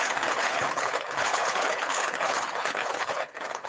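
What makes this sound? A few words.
chips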